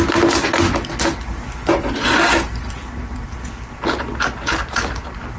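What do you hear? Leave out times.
Small plastic parts being handled and pushed together on a wooden bench: scattered light clicks, taps and rubbing, with a few louder bursts of handling.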